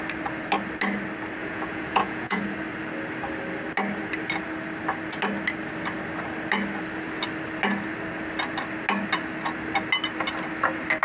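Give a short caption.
Hammer tapping on steel at the rear crankshaft hub of a Caterpillar 3412 engine while fitting the rear crankshaft seal.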